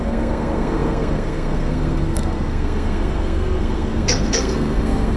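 Steady low outdoor rumble, with two short clicks about four and a half seconds in.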